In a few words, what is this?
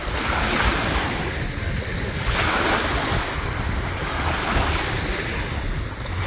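waves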